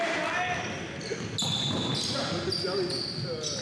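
Pickup basketball game on a hardwood gym floor: the ball bouncing, with players' voices calling out in the hall. From about one and a half seconds in come several short, high-pitched squeaks typical of sneakers on the court.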